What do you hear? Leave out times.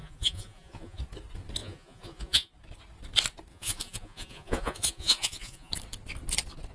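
Close-miked eating by hand: fingers squishing rice through green chilli chicken gravy and sambal, with wet chewing and lip smacks, making an irregular stream of small clicks and squelches.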